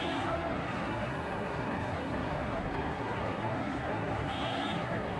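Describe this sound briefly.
Steady street traffic noise.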